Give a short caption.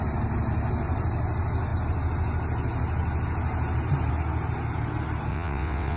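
ACO 460 articulated tractor's Cummins straight-six diesel running steadily at low revs as the tractor creeps along a lowbed trailer.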